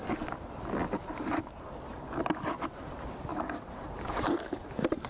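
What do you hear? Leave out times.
Irregular scraping, creaking and knocking as a wooden squirrel feeder is worked loose from a tree trunk with a hand tool and lifted down.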